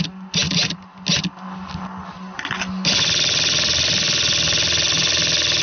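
Airsoft rifle firing a continuous full-auto burst of about four seconds, a fast even rattle that starts about two and a half seconds in and stops abruptly; before it, brush rustling and clicking.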